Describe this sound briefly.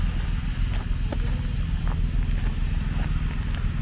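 Footsteps crunching on a gravel path at a walking pace, over a steady low background rumble.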